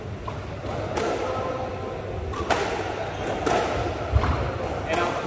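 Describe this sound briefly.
Squash rally.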